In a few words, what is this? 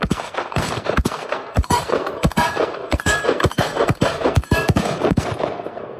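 rifle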